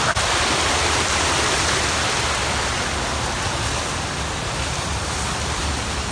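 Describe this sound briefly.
Steady rushing noise, even and hiss-like.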